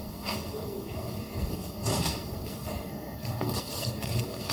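Tarot cards being handled and laid out on a table: a few soft slides and taps, with one sharper click near the end.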